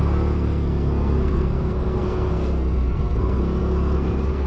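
Small Yamaha scooter's engine running at a low, steady speed while being ridden, a steady drone with slight rises and falls in pitch.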